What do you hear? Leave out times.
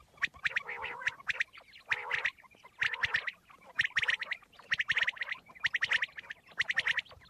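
Common quail calling, a recording of the kind played to lure quail.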